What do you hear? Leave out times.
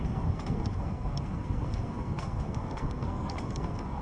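Mountain bike riding over a rough dirt trail: steady rumble of wind on the microphone and tyres on the ground, with bursts of rattling and knocks over bumps.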